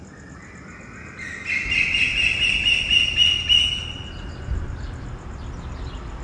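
Night ambience: crickets chirping steadily, joined about one and a half seconds in by a bird's chirping call that fades out a few seconds later. Near the end a louder, noisier sound cuts in.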